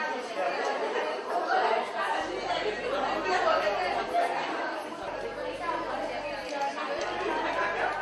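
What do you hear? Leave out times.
Only speech: people talking, with the chatter of other voices mixed in.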